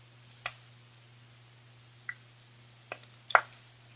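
A few small, sharp plastic clicks and taps from a lipstick tube and its cap being handled, the loudest about three and a half seconds in, over a faint steady hum.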